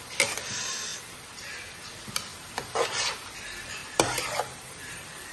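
Slotted metal spatula stir-frying beef and leafy greens in a frying pan: scraping and tossing with sizzling underneath, punctuated by a few sharp clacks of the spatula against the pan.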